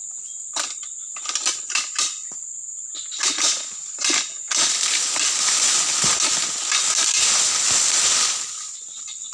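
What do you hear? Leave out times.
Pole sickle chopping at oil palm fronds high in the tree: a scattered series of sharp chops and knocks.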